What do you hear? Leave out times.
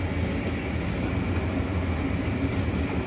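Two electric trains passing below at once, a Hamburg S-Bahn train and a double-deck regional train.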